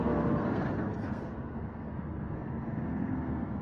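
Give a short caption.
Scania P 360 tractor units' diesel engines running as trucks drive slowly past at close range.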